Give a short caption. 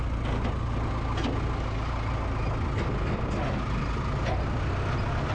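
Farm tractor's engine running steadily under a driver at the wheel, with a low, even drone.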